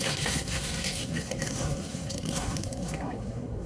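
Aluminium foil crinkling as gloved hands crimp it over the mouth of a glass conical flask, in a run of irregular crackles that thin out toward the end.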